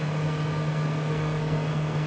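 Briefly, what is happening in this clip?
Motor boat's engine running steadily while underway, a constant drone heard from on board.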